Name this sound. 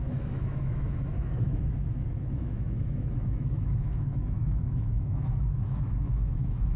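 car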